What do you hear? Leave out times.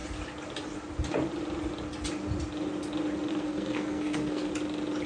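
Eating sounds at a table: a spoon clinking and scraping in a stainless-steel bowl, with wet mouth sounds of eating noodle soup, over a steady low hum.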